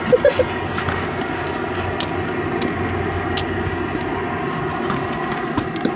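A steady mechanical hum with a few sharp metallic clicks, about one and a half and three seconds in, from a wrench working the wheel nuts on a JCB backhoe's wheel hub.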